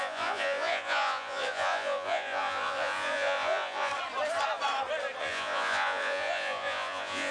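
A large group of people chanting and calling out together as they jog and march, many voices overlapping without a break.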